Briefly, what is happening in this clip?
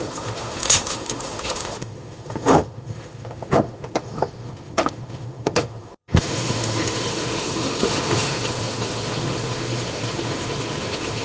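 Spiced masala sizzling in a pot on the stove.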